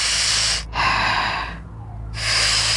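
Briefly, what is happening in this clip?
A woman breathing heavily: four long, noisy breaths, puffing as if worn out by the heat, over a low steady hum.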